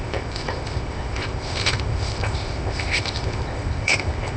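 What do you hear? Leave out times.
Close-miked eating sounds: soft chewing and mouth smacks with scattered short clicks.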